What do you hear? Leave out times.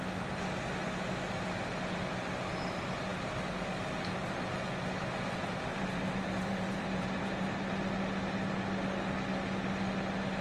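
Heavy lorry's diesel engine running steadily, powering its truck-mounted crane, with a constant low hum over the engine noise.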